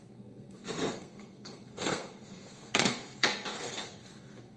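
Cardboard shipping box being opened: packing tape slit with a box cutter and the flaps pulled apart, heard as several short scraping, tearing rustles about a second apart.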